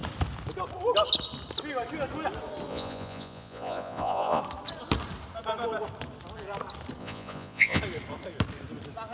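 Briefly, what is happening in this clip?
A basketball bouncing on a wooden court in a large indoor arena, with sharp thuds scattered through the play, mixed with shouts and chatter from players and spectators.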